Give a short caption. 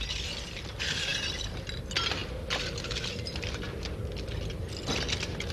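Scattered clinks, clatters and rattles of glass and metal, the sound of burglars breaking into a shop and rummaging.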